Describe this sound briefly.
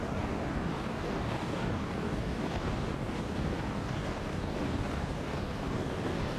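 Rainbow Aircraft Cheetah light aircraft in level flight: steady engine and propeller noise mixed with heavy wind rush on the microphone.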